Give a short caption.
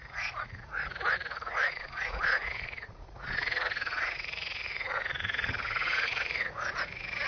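Water frogs croaking in the breeding season.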